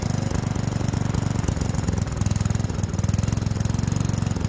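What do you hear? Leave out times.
Small engine of a riding lawn tractor running steadily with a fast, even beat.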